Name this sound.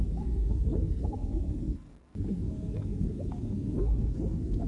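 underwater ambience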